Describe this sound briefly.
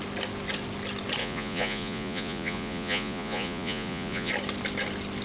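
Electric cat water fountain running: its pump hums steadily under water trickling down the dome. A cat laps at the stream, adding many short, irregular wet splashes.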